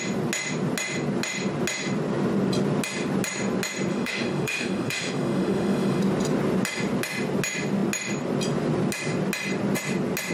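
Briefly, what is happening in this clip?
Hand hammer forging a red-hot 1095 steel knife blank on an anvil.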